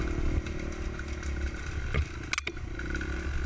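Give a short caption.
Dirt bike engine running along a trail.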